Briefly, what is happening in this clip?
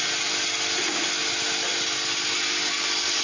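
Vibratory bowl feeder running, feeding steel bike-chain pins: a steady electromagnetic hum under a dense, even rattle of the small metal pins chattering along the bowl's spiral track.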